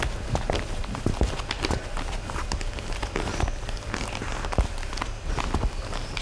Sound effects > Human sounds and actions
Rubbery shoes MKE600
Subject : Walking indoors with my shoes on some tiles. Date YMD : 2025 June 29 Sunday Morning (07h30-08h30) Location : Albi 81000 Tarn Occitanie France. Sennheiser MKE600 with stock windcover P48, no filter. Weather : Sunny no wind/cloud. Processing : Trimmed in Audacity. Notes : Cheap walking shoes from decathlon, probably 3-4 year old by now... Tips : With the handheld nature of it all. You may want to add a HPF even if only 30-40hz.
floor, rubber, footsteps, indoor, MKE-600, light